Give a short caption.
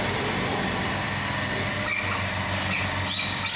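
Steady hum of running machinery.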